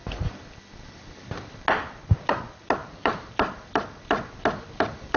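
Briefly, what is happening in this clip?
Chef's knife slicing a banana on a cutting board.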